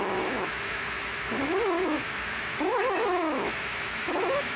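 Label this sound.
kitten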